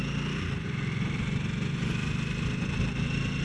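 Harley-Davidson Nightster 975's Revolution Max liquid-cooled V-twin running at low speed while the bike is ridden in first gear, its note fairly steady with small rises and falls of the throttle.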